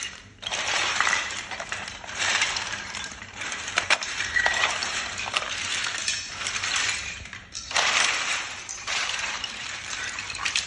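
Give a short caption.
Dry, hard agarwood chips clattering and rustling against one another as a hand rummages through the heap, in uneven surges of dense little clicks.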